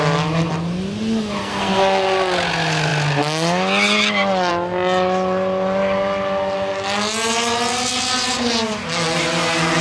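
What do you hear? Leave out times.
Suzuki Swift rally car's four-cylinder engine driven hard, its revs climbing and dropping again and again through gear changes and corners, with tyres squealing at times.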